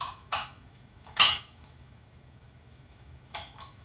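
Hard plastic clicks from a power adapter and its swappable plug heads being handled over a plastic carrying case: two light clicks, a sharper, louder clack about one and a half seconds in, then two faint clicks near the end.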